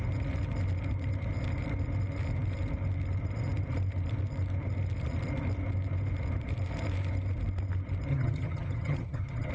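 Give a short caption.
Steady low rumble with a hiss above it: road vibration and wind picked up by a seat-post-mounted GoPro Hero 2 as a bicycle rides over wet pavement.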